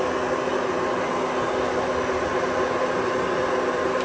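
Remington hand-held hair dryer running steadily, its motor blowing a constant rush of air with a steady low hum underneath.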